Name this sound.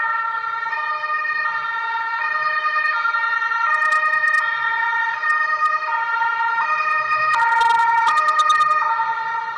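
ambulance siren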